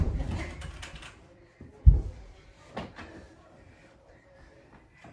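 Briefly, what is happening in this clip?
Indoor mini hoop play.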